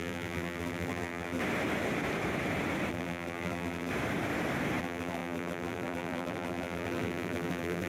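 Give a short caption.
Ocean surf on a beach.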